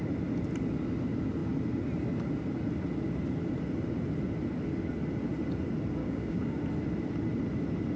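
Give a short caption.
Steady cabin noise inside a Boeing 737-800 in flight, heard from a window seat over the wing: a deep, even rumble of engine and airflow, with a faint steady high whine above it.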